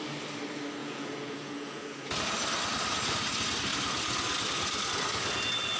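An engine running with a steady low hum; about two seconds in, the sound cuts abruptly to a louder, fast mechanical rattle.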